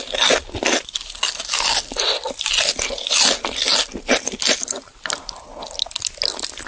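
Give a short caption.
Close-miked eating: crunching bites into breadcrumb-coated fried food and steady chewing, with many small wet mouth clicks.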